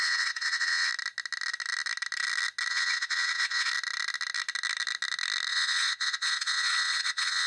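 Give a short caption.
Geiger counter clicking near a radioactive thorium mineral, thorianite.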